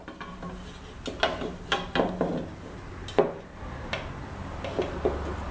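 Soft annealed 1/4-inch copper tubing clinking and scraping against a propane bottle as it is wound around it into a coil: a series of irregular light knocks and rubs.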